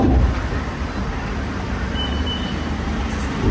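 Steady low rumble of road traffic, with a brief voice just after the start and two short high beeps around the middle.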